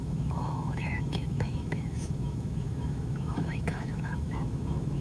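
A person whispering faintly, with a few soft clicks, over a steady low hum.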